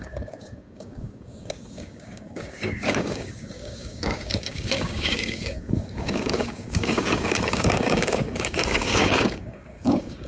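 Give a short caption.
A cat eating wet food from a foam tray, mixed with bouts of crinkling and scraping from a polystyrene tray being handled.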